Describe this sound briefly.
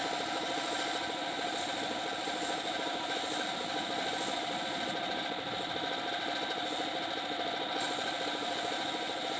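A machine running steadily, a droning hum of several tones at an even level.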